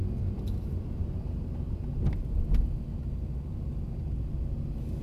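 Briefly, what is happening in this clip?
Car driving slowly along a paved road, heard from inside the cabin as a steady low rumble of engine and tyres.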